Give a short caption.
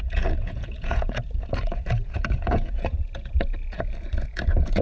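Underwater scraping of a boat's slotted hull intake grate with a hand scraper: many short, quick strokes of the blade on the grate and hull.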